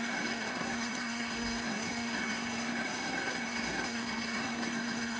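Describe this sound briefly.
Steady electrical hum made of several constant tones over a faint hiss.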